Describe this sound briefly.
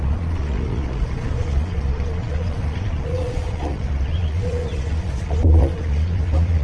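Hands working a brass spigot fitting into a hollow plastic barrel.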